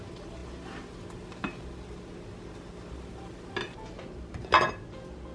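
A spatula, frying pan and plate clinking as omelette is served onto the plate: a light click, then a pair of clinks about three and a half seconds in and the loudest clink about a second later, over a faint steady hum.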